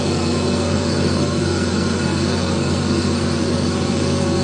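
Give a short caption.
Steady low electrical hum with a faint higher tone above it and a light hiss, unchanging throughout.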